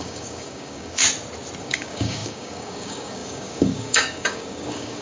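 Sparse light clicks and knocks of a wooden rolling pin on a marble rolling board as layered dough is rolled out, with a sharper click at the very start.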